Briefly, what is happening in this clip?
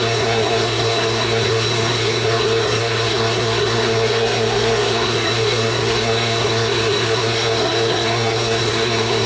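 A steady drone: a slightly wavering mid-pitched tone over a constant low hum and hiss.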